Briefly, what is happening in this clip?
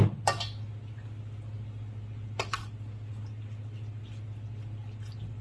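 Kitchen food-prep sounds: utensils clicking and knocking against bowls as sauce is mixed and stirred into sliced beef, over a steady low hum.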